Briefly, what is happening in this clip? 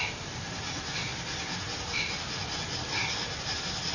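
Pencil scratching on crayon-coated paper in quick short strokes.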